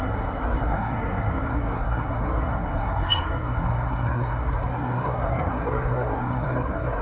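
Distant city road traffic heard from above: a steady wash of engine and tyre noise with a low hum, and one brief high chirp a little over three seconds in.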